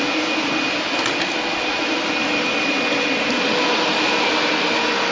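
A steady machine hum with a few faint steady tones in it, and one short click about a second in.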